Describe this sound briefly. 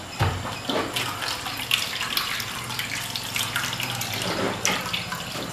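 Wet ground curry-leaf paste being squeezed by hand in a plastic strainer, its green juice trickling and dripping into a steel bowl below, with a steady wet crackle of many small clicks and splashes.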